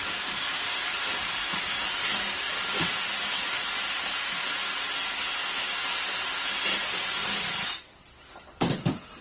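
Handheld power tool running steadily under load on the old drain's fittings, a loud even hissing noise, switched off suddenly about eight seconds in. A few short knocks follow.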